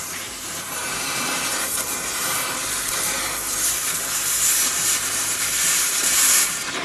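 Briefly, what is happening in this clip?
Oxy-acetylene cutting torch hissing steadily as it cuts through rusted steel bumper brackets.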